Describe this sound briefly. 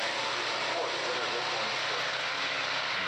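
Two V8 muscle cars, a 1972 Ford Gran Torino Sport and a 1962 Chevrolet Corvette, at full throttle side by side in a drag race, running hard down the strip and pulling away.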